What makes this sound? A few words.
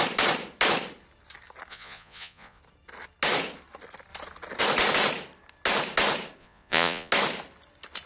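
pistol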